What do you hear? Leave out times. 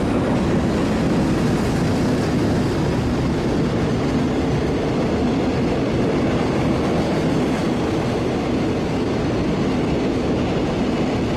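A long electric-hauled container freight train, headed by an EH500 electric locomotive, passing close by at speed: loud, steady noise of steel wheels running on the rails as the container wagons go by.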